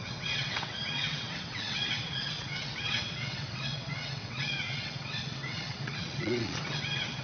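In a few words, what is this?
animal calls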